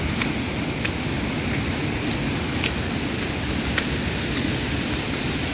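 Wind rumbling on the microphone in a steady noisy hiss, with faint crisp ticks about every half second.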